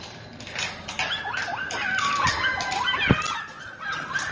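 A run of high, wavering animal calls through the middle, with a few sharp knocks from the phone being carried.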